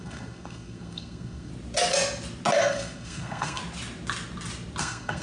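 Canned peaches and syrup being tipped from a metal can into a glass baking dish. About two and a half seconds in comes a sharp snap as the pull-tab lid of a second can is pulled open, followed by light metallic clicks of the can being handled.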